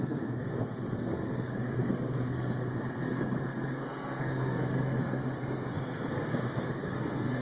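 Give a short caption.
Fishing boat's engine running steadily under way: a constant low hum with a rushing hiss over it.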